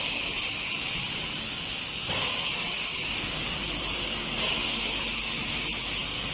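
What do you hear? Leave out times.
Automatic soup-pouch packing line running.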